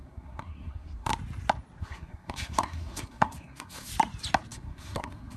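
A one-wall handball rally: a quick, irregular series of about ten sharp smacks as the rubber ball is struck by gloved hands, hits the concrete wall and bounces on the court.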